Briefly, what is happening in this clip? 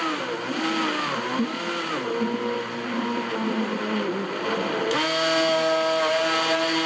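A blender running on frozen bananas to make banana ice cream, worked with a tamper. Its motor pitch sags and recovers over and over as the frozen fruit is pushed down into the blades.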